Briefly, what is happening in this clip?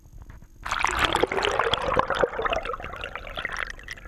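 Water rushing and gurgling against a GoPro's waterproof housing while the camera is underwater.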